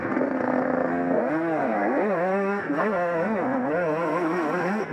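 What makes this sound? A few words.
motocross bike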